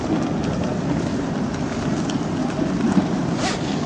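Airport terminal hall ambience: a steady low rumble of suitcase wheels rolling over the stone floor, with a murmur of travellers' voices in a large echoing hall. A brief sharp sound comes near the end.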